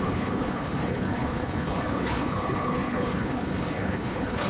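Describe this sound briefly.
Horizontal hydraulic baler's power unit running with a steady hum.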